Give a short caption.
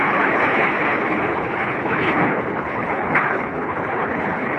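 Mine-train roller coaster running along its track, a loud steady rumble and rattle.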